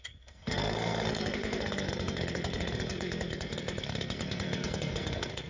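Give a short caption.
Two-stroke engine of a Messer JH-70 petrol post driver being started on choke.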